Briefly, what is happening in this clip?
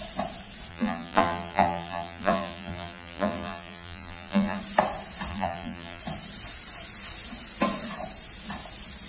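Broccoli and carrots sizzling in oil in a frying pan, with a steady high hiss, while a spatula stirs them and knocks and scrapes against the pan at irregular intervals.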